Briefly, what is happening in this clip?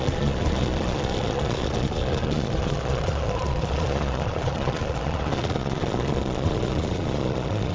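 Trail motorcycle engine running at riding speed along a dirt track, heard from on a moving bike, its note rising and falling slightly with the throttle over a steady rushing noise.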